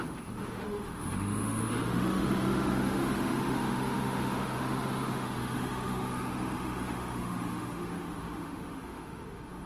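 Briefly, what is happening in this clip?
JCB 3DX backhoe loader's diesel engine working under load.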